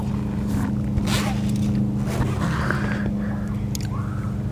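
Soft rustling and handling noises, with a couple of small sharp clicks about three and a half seconds in, over a steady low hum.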